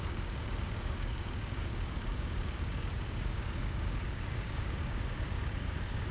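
Vintage tractor engines idling: a steady low rumble with no rise or fall in pitch.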